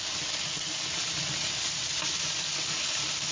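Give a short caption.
Barbecue-sauced chicken drumsticks sizzling on the grate of a Big Green Egg kamado grill over hot charcoal as sauce is brushed on. A steady hiss runs throughout.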